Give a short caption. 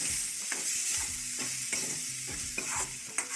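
Onion and spice masala with chopped tomatoes sizzling in hot oil in a metal kadai, while a metal spatula stirs and scrapes against the pan.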